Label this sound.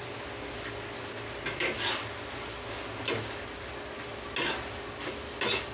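spatula and pan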